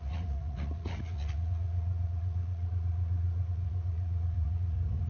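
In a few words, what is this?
board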